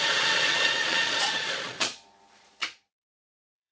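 Office coffee machine running with a loud, steady whirring hiss, which stops about two seconds in with a click, followed by another click.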